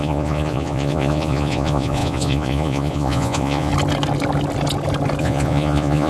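Fish paksiw boiling in an aluminium pot over a wood fire: a steady bubbling hiss with light clicks of a metal ladle against the pot, over a steady low hum.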